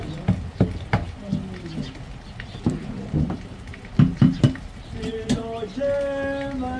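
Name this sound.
pestle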